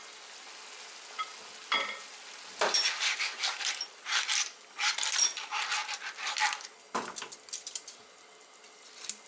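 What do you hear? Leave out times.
Spaghetti with clams being stirred and tossed in a metal frying pan: bursts of clinking and scraping against the pan.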